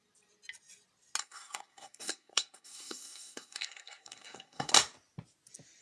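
Small hard objects being handled and knocked together close to the microphone: a run of irregular clicks and clatters with some rustling, the sharpest knock about five seconds in.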